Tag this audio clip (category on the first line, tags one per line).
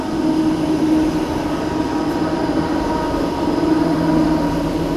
Sound effects > Vehicles
rails
tram
vehicle